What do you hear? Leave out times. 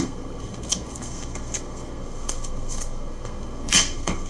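Trading cards being handled and sorted through by hand: faint rustling with scattered sharp clicks and taps.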